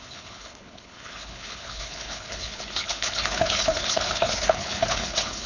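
Wire balloon whisk beating powdered sugar into a soft creamy mixture in a glass bowl, the wires scraping and clicking against the glass in quick strokes. It starts soft, speeds up and gets louder from about one and a half seconds in, and stops just before the end.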